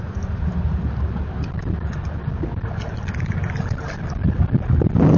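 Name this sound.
squirrel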